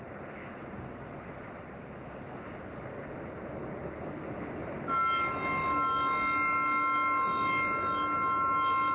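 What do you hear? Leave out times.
Class 64 diesel locomotive's two-tone air horn.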